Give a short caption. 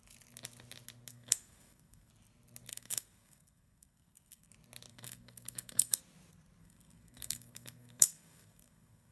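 High-voltage arc of a homemade Jacob's ladder crackling and sizzling between two copper wires, fed by a MOSFET driver.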